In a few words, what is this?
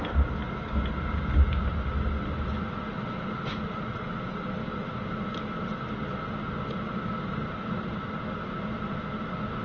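lathe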